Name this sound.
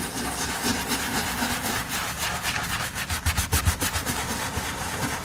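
brush and cloth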